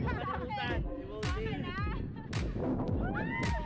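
Wind buffeting the phone's microphone with a low rumble and several heavy thumps, mixed with high voices laughing and calling out.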